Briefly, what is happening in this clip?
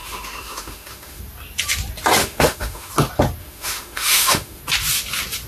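Hands handling and pressing down sheets of cardstock.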